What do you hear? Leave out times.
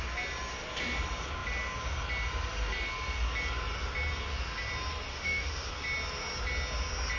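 HO scale model diesel locomotive and hopper train running on a club layout, heard as a steady low rumble with faint steady high tones and a rapidly pulsing high tone.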